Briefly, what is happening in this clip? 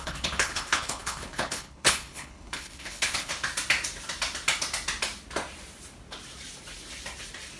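Hands massaging bare shoulders and upper arms: skin rubbing with a scattering of sharp pats and clicks.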